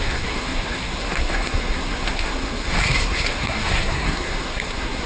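Hooked bass thrashing and splashing at the water's surface while being fought on a topwater lure. The splashing comes in a burst about two and a half seconds in and again briefly a second later, over a steady low rumble.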